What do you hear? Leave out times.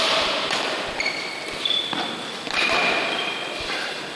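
Badminton rally.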